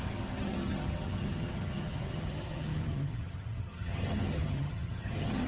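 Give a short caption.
Stock exhaust of a 2021 Kawasaki Ninja 400's parallel-twin engine, idling steadily.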